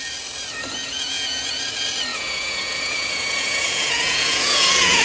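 RC crawler truck on rubber tracks, its electric motor and geartrain whining and growing louder as it drives up close, with the pitch dipping and climbing again with throttle near the end.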